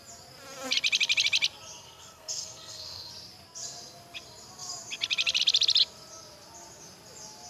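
Flamboyan bird giving two loud, rapid rattling trills about a second long each, roughly four seconds apart, with faint chirps between. The caged bird is answering another flamboyan's call.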